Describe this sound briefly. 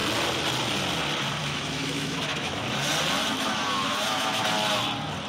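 Several compact demolition-derby cars' engines running hard and revving, pitch rising and falling repeatedly as the cars accelerate and reverse into each other.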